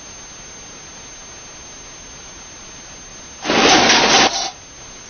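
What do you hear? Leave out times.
Steady recording hiss with a faint high-pitched whine.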